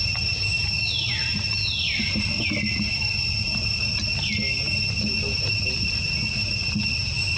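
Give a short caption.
Steady, high-pitched insect drone, crickets or cicadas holding two constant pitches.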